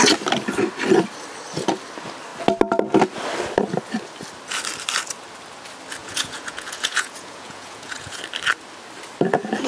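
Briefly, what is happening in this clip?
A hand tool worked back and forth over oak wood in repeated rubbing strokes.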